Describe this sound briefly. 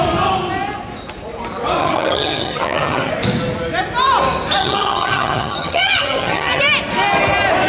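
A basketball being dribbled on a hardwood gym court during play, in a large, echoing gym, with voices calling out over it.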